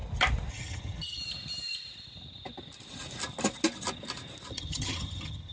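Split firewood sticks knocking together twice, sharply, as they are picked up from a pile, then light clicks and crackles as the wood is laid on a burning campfire. A steady high insect trill runs behind.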